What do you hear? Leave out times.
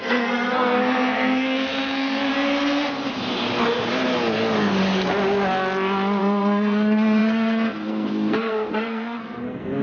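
Peugeot 205 rally car engine revving hard at full throttle, its pitch climbing through each gear and dropping back several times as the driver shifts and brakes for corners.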